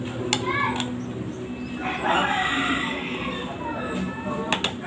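A rooster crowing, a harsh call about two seconds in, over a few sharp clicks of a screwdriver turning a small screw into a metal bracket near the start and again near the end.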